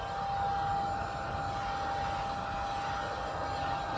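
ORFELD cordless vacuum cleaner running in handheld mode, sucking dirt out of car-seat crevices: a steady high motor whine over rushing air.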